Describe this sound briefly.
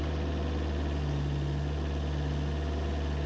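Mini excavator's diesel engine running steadily, its tone shifting a little now and then.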